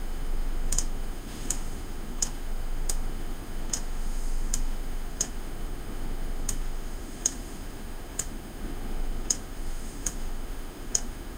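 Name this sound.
computer mouse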